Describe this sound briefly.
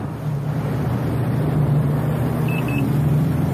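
Motorboat engine running steadily under way, heard from aboard with water rushing past.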